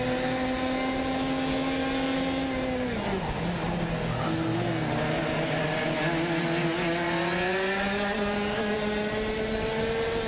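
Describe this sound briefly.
Racing kart engine at full throttle.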